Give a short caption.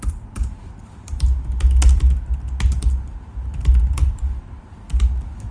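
Typing on a computer keyboard: bursts of key clicks with short pauses between them, each burst carrying a dull low thud.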